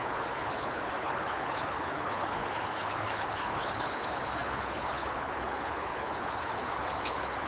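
Steady rushing outdoor background noise, with faint high bird chirps and twitters here and there.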